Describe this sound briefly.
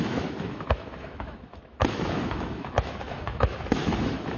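Aerial fireworks shells bursting: four loud booms, each trailing off in a long rumble, with sharper cracks in between.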